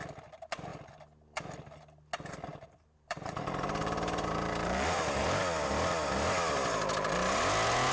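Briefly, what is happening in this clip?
Vintage Solo 645 hobby chainsaw's 67 cc two-stroke engine pull-started.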